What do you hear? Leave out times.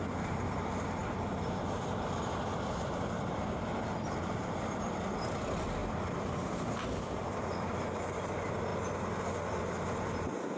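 Dump truck's diesel engine running as the raised tipper body unloads its load of dirt onto the ground.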